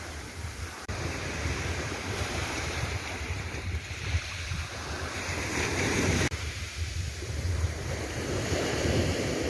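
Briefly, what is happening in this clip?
Small sea waves breaking and washing up a coarse sandy beach.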